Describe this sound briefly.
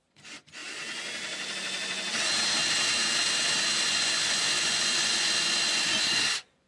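Cordless drill boring into fibreglass, starting a hole at a corner of a hatch cut-out template.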